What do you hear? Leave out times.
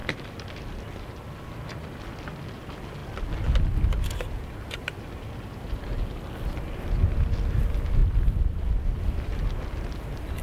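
Wind buffeting the microphone outdoors: a low rumble that swells and fades in gusts, with a few faint clicks.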